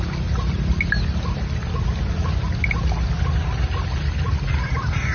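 Steady low outdoor background rumble with a thin high whine, and faint regular ticks about twice a second. Two brief high chirps come about a half and two and a half seconds in.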